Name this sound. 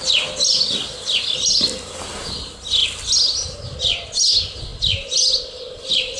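birds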